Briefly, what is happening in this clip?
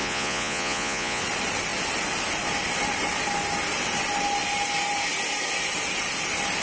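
Corded electric drill with a large core bit running steadily as it bores a hole through a wall: a loud, even grinding noise with a steady whine on top.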